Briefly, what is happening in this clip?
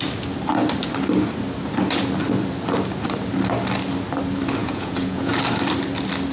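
Close-mic biting and chewing of a dry, crunchy cookie spread with cream: irregular sharp crunches.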